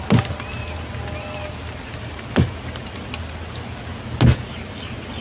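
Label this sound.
knock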